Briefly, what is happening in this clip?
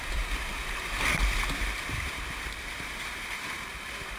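Whitewater rapids rushing steadily around an inflatable raft, with a low rumble of water against the camera and a few sharp knocks of paddles or hands on the raft.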